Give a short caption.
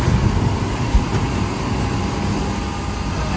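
Steady low rumble inside the cabin of a Boeing 737 MAX 8, with a faint steady hum over it and a couple of light knocks.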